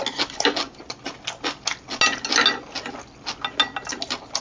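Close-up chewing of a mouthful of rice and kimchi: irregular wet mouth clicks and smacks, with one sharp click about two seconds in.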